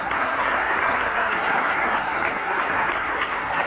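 An audience applauding, a dense, steady clapping.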